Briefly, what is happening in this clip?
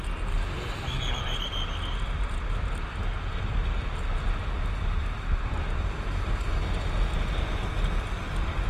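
Motorcycle riding in city traffic: steady wind rush and road noise over the bike's engine, with the strongest part a low rumble.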